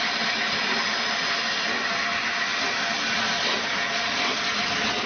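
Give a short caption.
A1 Pacific steam locomotive 60163 Tornado standing in steam.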